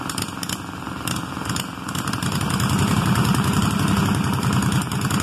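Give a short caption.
Small lawn tractor engines running in the mud.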